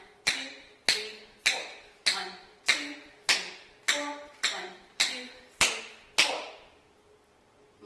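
Tap shoes striking a wooden floor in a steady beat, about one tap every 0.6 seconds, stopping about six and a half seconds in. These are the bare weight shifts on the quarter notes, the bones of a single time step.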